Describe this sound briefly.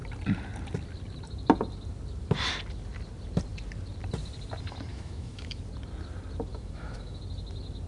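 A few soft clinks of porcelain teacups being handled on a table, over a steady low room hum.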